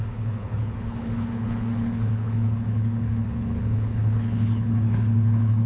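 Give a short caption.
Class 55 Deltic locomotive 55009 Alycidon's twin Napier Deltic two-stroke diesel engines running with a steady low drone, growing gradually louder as the locomotive approaches.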